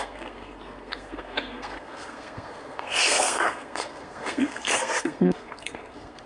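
Close-miked mouth sounds of a person eating soft food, rice and fried egg, from chopsticks: scattered small wet clicks of chewing, a louder breathy sucking noise about three seconds in, and two short hums of the voice near the end.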